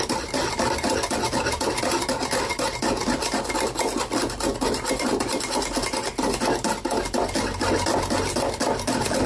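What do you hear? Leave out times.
Metal wire whisk beating coffee powder, sugar and water against a glass bowl in rapid strokes, whipping the mixture into foam.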